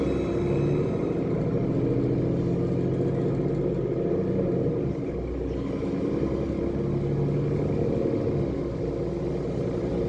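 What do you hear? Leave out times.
Mercedes Conecto G articulated bus's OM457LA six-cylinder diesel heard from inside the cabin, first running steadily at a stop.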